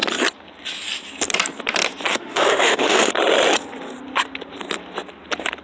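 Scraping, rubbing and clicking handling noises from plastic items and the phone being moved, with a longer, louder scraping rustle about two and a half seconds in.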